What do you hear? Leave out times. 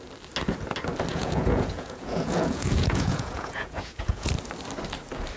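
Knocks, clicks and rubbing of a large flat-screen TV being handled and maneuvered against the metal brackets of a full-motion wall mount.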